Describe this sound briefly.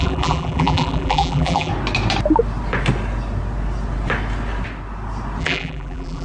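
A chef's knife cutting kiwi on a plastic cutting board.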